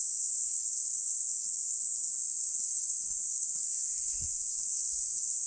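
Steady, high-pitched chorus of insects calling without a break, with a few faint low knocks beneath it.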